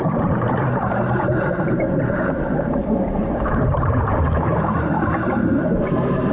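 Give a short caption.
Underwater wet stick-welding arc burning as an electrode is run along a steel bracket: a steady, dense crackling rumble.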